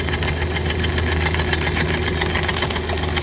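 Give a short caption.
Small steam engine running with a fast, even knock, fed by steam from a beer bottle boiler, with a steady hiss of steam escaping from a leaking joint.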